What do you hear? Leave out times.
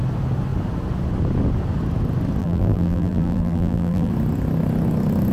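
Motor vehicle engine running steadily on the move, over a constant low rumbling road noise.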